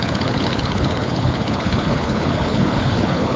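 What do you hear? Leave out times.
Strong wind buffeting the microphone over breaking surf, with the steady drone of the outrigger fishing boats' engines underneath.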